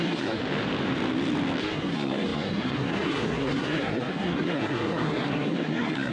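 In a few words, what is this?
motorcycle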